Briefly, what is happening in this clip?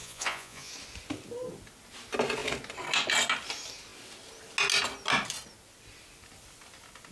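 A cast-iron pot scraped and clanked over the hearth of a wood-fired masonry stove with a long-handled oven tool, and a metal fork clinking against the pot as boiled sausage is turned in its water. Sharp knocks and short scrapes come in scattered clusters.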